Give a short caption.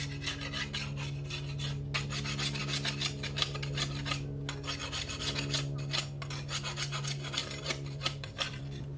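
A hand file or rasp worked back and forth in quick, even, continuous strokes, shaping a crossbow part.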